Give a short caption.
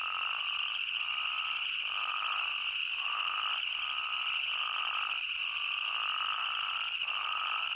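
A chorus of spadefoot toads calling.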